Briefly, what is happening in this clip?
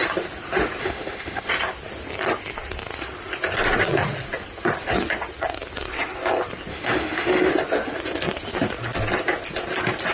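A cardboard toy box being handled and opened by hand, with irregular rustles, taps and scrapes of cardboard.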